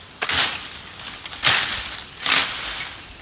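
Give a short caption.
Chopping: about six sharp strikes of a blade into wood at uneven intervals, with rustling of brush or leaves between them.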